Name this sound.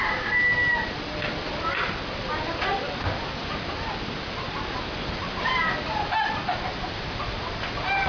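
animal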